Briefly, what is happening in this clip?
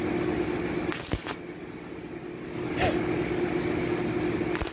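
Electric arc welding tacking the steel latch parts of a pickup's tailgate.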